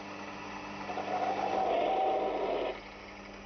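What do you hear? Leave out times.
Small metal lathe running steadily while a 9 mm twist drill in the tailstock bores into a phosphor bronze bush.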